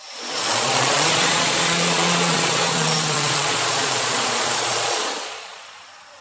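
A quadcopter's brushless motors spin up about half a second in, run steadily for about four and a half seconds, then wind down near the end. The craft turns round on the floor instead of lifting: the yaw problem caused by its motors spinning in the wrong directions for the flight controller.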